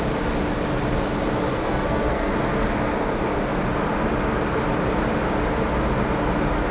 Banqiao District, Taiwan - Exhaust air noise
Exhaust air noise, Binaural recordings, Sony PCM D50+ Soundman OKM II